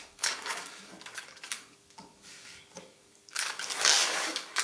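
Thin clear plastic film crinkling and crackling as it is peeled off a plastic tub, in scattered sharp crackles with a longer, louder rustle about three and a half seconds in.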